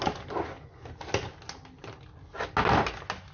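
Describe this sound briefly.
Plastic and cardboard toy packaging crinkling and rustling in uneven spells as it is handled and cut open with scissors, with short quiet gaps between.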